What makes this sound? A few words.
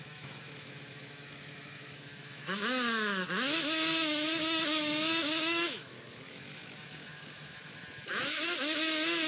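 chainsaw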